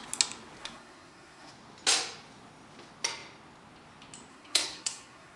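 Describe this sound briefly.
Clicks and knocks from a lithographic press being worked by hand.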